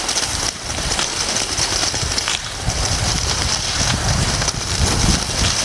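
Skis gliding over snow with a steady hiss, while wind rumbles on the microphone in uneven gusts.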